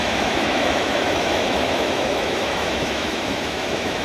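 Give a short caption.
Jet airliner engines at takeoff power, a steady rushing roar that slowly fades as the aircraft departs.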